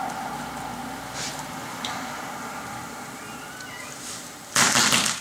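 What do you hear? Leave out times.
A lit firework burning on the ground with a steady hiss.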